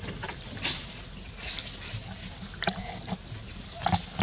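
Scattered light rustles and clicks of leaves as a baby macaque tugs at and chews a leafy twig, with a few sharper crackles about a second in, near three seconds and near the end.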